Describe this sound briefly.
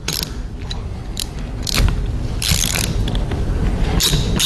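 Socket ratchet clicking as a 3/4-inch long socket is worked to break loose a tight stem guide. It makes a few scattered clicks and a brief scrape.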